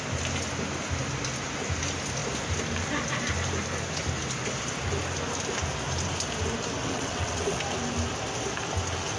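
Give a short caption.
Rain falling steadily, with scattered sharp drip clicks.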